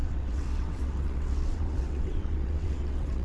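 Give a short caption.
A long-handled brush scrubbing and a hose spraying water against the aluminium walls of a boat's wheelhouse, in repeated strokes, over a steady low rumble.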